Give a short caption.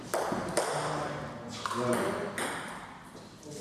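Celluloid or plastic table tennis ball clicking off the paddles and the table in a rally, a quick irregular series of sharp knocks. Voices can be heard in the background.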